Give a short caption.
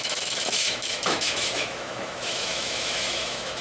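Verde Radia BMX bike being ridden and thrown around in flatland tricks: tyres rolling with a steady hiss, and a handful of sharp knocks of the tyres hitting the floor.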